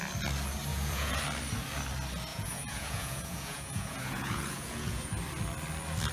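Two Oxy 3 electric RC helicopters flying, their rotors and motors making a steady buzz under a thin high whine that shifts up and down in pitch as the pilots work the throttle.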